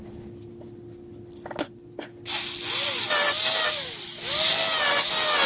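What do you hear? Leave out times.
Scratchy abrasive sanding of a silver and blackwood pencil part, in rapid back-and-forth strokes with short breaks.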